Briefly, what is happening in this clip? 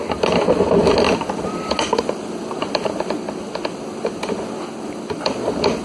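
Handling noise: scattered light clicks and taps with some rustling as equipment is adjusted and moved about.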